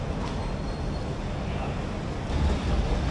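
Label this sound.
train station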